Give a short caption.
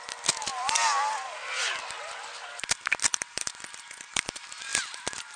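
Socket ratchet clicking and steel bolts and washers clinking against the truck frame as bolts are set and tightened: a run of quick, irregular metallic clicks.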